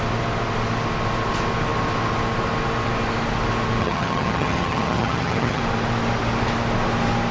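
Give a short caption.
JR 719 series electric multiple unit running along the line: a steady rumble of wheels on rail with a constant low hum and a fainter higher whine from the running gear.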